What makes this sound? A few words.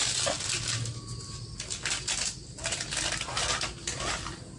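plastic bag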